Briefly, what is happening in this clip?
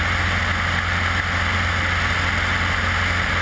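Light aircraft's piston engine and propeller running steadily in cruise, a constant low drone mixed with loud rushing airflow over the externally mounted camera.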